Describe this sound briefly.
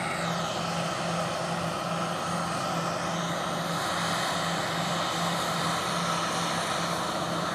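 Airbus A320 jet airliner's engines running steadily at low power as it taxis.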